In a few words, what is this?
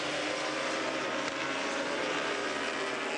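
motorcycle engines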